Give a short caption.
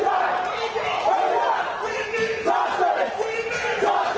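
A crowd of protesters marching and shouting together, many voices overlapping continuously.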